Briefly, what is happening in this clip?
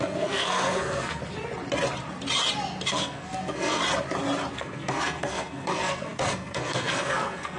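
A metal spoon stirring and scraping thick tomato stew in a metal saucepan, with frequent clinks of the spoon against the pan, as tinned tomato paste is worked into the sauce.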